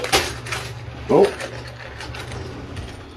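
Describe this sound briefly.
Quarters dropped into a coin pusher machine, clattering onto the coins on its metal playfield in two bursts.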